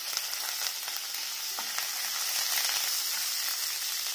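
Fresh curry leaves and chopped green chilli sizzling and crackling in hot oil with fennel and cumin seeds in a kadai, stirred with a wooden spatula: a steady hiss with fine crackles as the leaves' moisture fries off.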